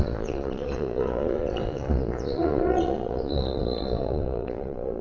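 Basketball game sounds: sneakers squeaking on the court in short high chirps, with the ball bouncing and background chatter from players and bench.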